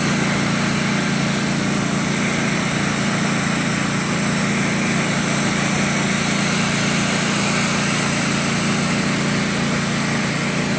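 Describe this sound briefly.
Pressure washer running steadily: a constant motor-and-pump drone under the hiss of the high-pressure water jet striking a concrete sidewalk. The hiss dips briefly a few times.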